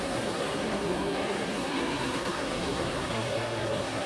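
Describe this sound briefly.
Long freight train of tank cars and hoppers passing close by at speed: a loud, steady rolling noise of steel wheels on the rails with a steady ringing hum.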